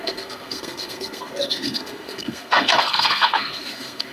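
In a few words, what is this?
metal scrubbing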